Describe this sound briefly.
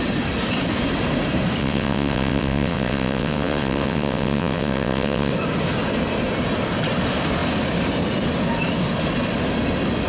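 Freight train cars rolling steadily past, their wheels rumbling and clattering on the rails.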